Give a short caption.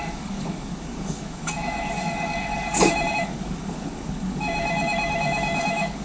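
A telephone ringing on a film's soundtrack, played through a TV and heard faintly across a small room.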